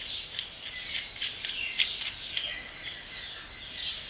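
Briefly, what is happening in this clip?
Small scattered metal clicks and taps as the steel rod and knurled nut of a cast-aluminium file holder are handled and screwed into the handle.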